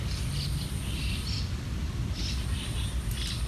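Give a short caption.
Small birds chirping in short, scattered bursts over a low, steady outdoor rumble.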